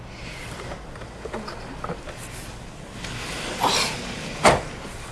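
Things being handled and set down in an SUV's open boot: scattered light knocks and clatters, then one sharp thump near the end, over a steady low hum.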